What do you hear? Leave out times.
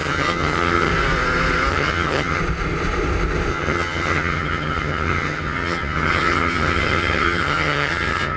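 A Yamaha YZ250 two-stroke motocross engine is ridden hard on a sand track, its pitch repeatedly rising and falling as the throttle is worked through turns and straights. Wind buffets the microphone under the engine note.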